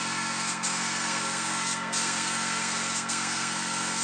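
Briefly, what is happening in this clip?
Compressed-air spray gun hissing in bursts as the trigger is pulled and released, spraying PU wood polish.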